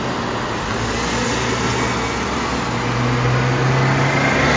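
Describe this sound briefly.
Street traffic: motor vehicles passing and running through an intersection.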